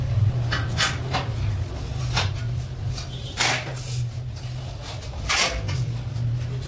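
Metal bed-base frame sections knocking and clanking as they are lifted and set down, a few scattered knocks with two louder ones about three and five seconds in.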